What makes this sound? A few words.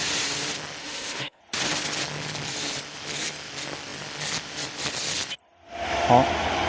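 mask machine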